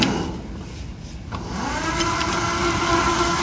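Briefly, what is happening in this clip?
Electric travel motors of a Vigorun RRB300 remote-control robot base whining as it drives.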